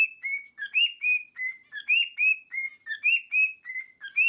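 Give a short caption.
Cockatiel singing.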